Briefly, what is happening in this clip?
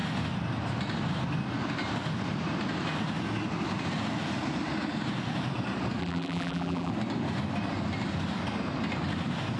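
Freight cars of a BNSF intermodal train rolling past at steady speed: a continuous rumble of steel wheels on rail, with repeated clickety-clack as the wheels cross the rail joints. The cars are double-stack container well cars and trailer-carrying flatcars.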